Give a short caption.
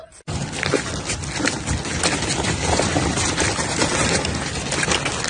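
Small plastic wheels of a toy push-cart rolling over asphalt, a steady rumbling rattle with frequent small clicks and knocks as it is pushed along.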